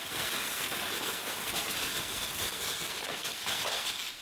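Thin plastic shopping bag rustling and crinkling as it is shaken out, with a few light knocks as packaged tackle items drop onto the stool.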